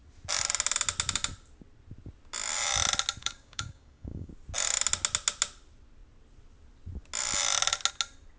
Sound effects > Objects / House appliances
A creaking stool. Wooden Surface creaking.
Wooden, Creak